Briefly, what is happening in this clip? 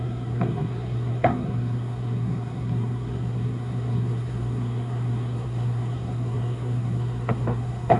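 Steady, slightly pulsing low hum of a rolled ice cream machine's refrigerated cold plate. A few sharp taps with a short ring cut through it.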